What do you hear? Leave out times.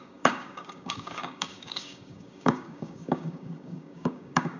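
Wooden rolling pin rolling out shortcrust pastry on a floured wooden board, with irregular knocks and clatters as the pin and dough are worked and handled.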